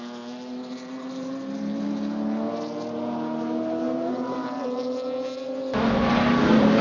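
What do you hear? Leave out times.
GT300 race car engines, Hyundai Genesis Coupes with a naturally aspirated 3.8 V6 and Veloster Ns with a 2.0 turbo four, running hard through corners. The engine note holds at high revs and drops in steps as they downshift.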